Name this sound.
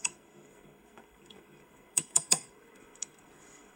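handling noise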